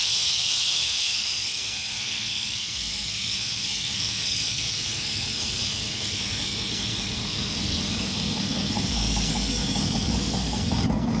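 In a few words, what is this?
truck engine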